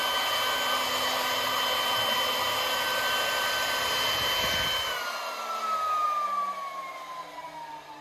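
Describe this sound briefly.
CNC router spindle with a conical V-bit engraving olive wood: a steady high whine over the noise of the cut.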